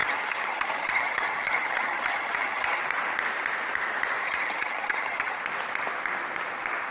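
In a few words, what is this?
applause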